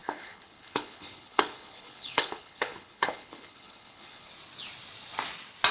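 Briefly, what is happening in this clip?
Wooden spatula scraping cooked white rice off a banana leaf into a nonstick pan and stirring it into mint paste: about a dozen sharp scrapes and knocks against the pan.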